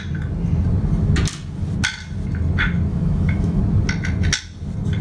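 Small metal nuts clicking and clinking as they are picked from a pile of hardware and pushed into slots in a 3D-printed plastic part: a run of short sharp clicks at uneven intervals, over a steady low hum.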